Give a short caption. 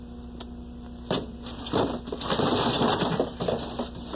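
Rummaging through a pile of junk by hand.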